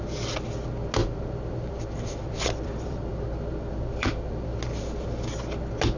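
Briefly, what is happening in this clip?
Stack of cardboard trading cards being flipped through by hand, one card at a time.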